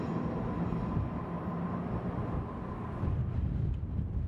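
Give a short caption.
Empty double-stack intermodal well cars of a freight train rolling past on a curve: a steady rumble of steel wheels on rail.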